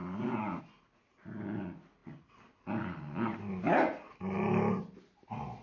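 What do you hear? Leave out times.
A wire-haired dachshund and a young rottweiler growling at each other in play.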